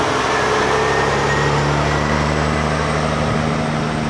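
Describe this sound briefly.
Train running past, its rolling noise swelling and fading.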